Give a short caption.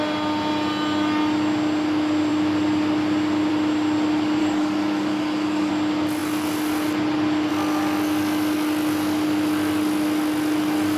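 Homemade plywood spindle sander running with a steady motor hum. Stretches of hissing scraping come and go as the hands press against the spinning sanding drum.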